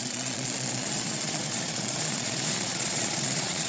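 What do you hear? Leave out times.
Modified pulling tractor's engines running at the line.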